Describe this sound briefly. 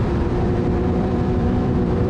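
Sea-Doo GTR 230 personal watercraft's supercharged three-cylinder engine running steadily at a cruising speed of about 45 mph.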